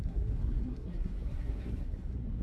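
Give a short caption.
Car engine and road rumble heard from inside the cabin.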